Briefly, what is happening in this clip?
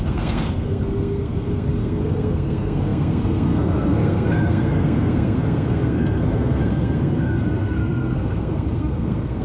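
Airbus A330-300 cabin noise heard beside the engine: a steady engine and airflow rumble on final approach, with faint whines sinking in pitch.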